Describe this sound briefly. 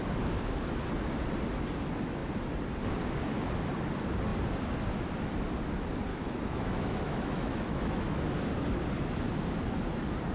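Steady surf washing onto a sandy beach, with wind buffeting the microphone.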